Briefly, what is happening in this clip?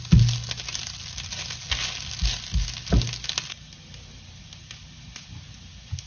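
Rice patties sizzling in oil in a nonstick frying pan, with a spatula knocking against the pan several times as they are turned and lifted.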